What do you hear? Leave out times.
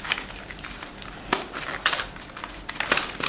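Plastic packaging crinkling in irregular bursts as wrapped parts are handled and unwrapped.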